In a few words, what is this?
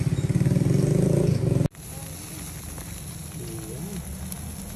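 engine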